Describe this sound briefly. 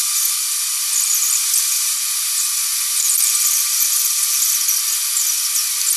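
Light, irregular scratching of a fine paintbrush on watercolour paper over a steady high-pitched hiss.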